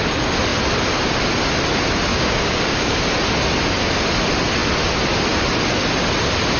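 Steady, loud rush of water from a small mountain-stream waterfall and the shallow riffle below it.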